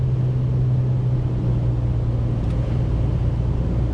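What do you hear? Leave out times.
Mooney M20J's Lycoming IO-360 four-cylinder engine and propeller droning steadily in the cabin on approach to landing.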